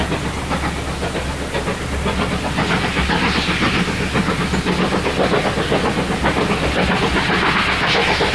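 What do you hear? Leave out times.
Steam locomotive hauling a train and working hard, its exhaust chuffing in a rapid continuous beat.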